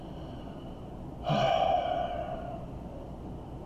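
A man's heavy sigh, a single long exhale starting about one and a half seconds in and fading away over about a second.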